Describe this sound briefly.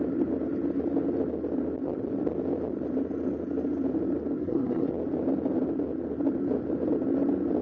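Steady rolling rumble and wind noise from a camera mounted on a moving bicycle.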